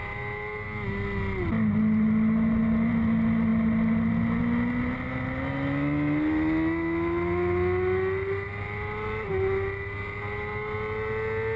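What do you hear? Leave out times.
Sport motorcycle engine heard from onboard at speed, its pitch rising under throttle and falling away through corners.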